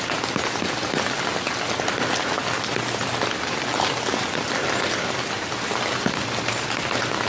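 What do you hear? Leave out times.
Steady rain falling through woods, with irregular sharp ticks of drops striking close by.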